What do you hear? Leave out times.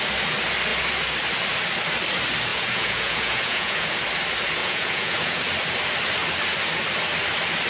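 Heavy rain pouring steadily onto puddled, flooded ground, a dense even hiss of drops splashing.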